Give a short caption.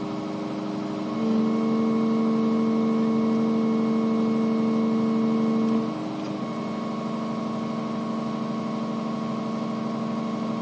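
Steady hum of the carrier machine's engine and hydraulic system driving a Mantovanibenne (MBI) RP20-IT demolition crusher.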